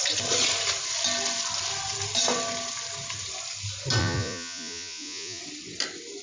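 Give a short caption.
Sliced onions sizzling in hot oil as they are stirred in an aluminium pot.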